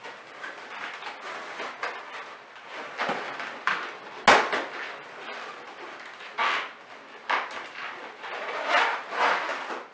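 Inflated latex balloons being handled, rubbing and squeaking against each other in irregular bursts as a twisting balloon is tied among them, with two sharp knocks, one about a third of the way in and one near the end.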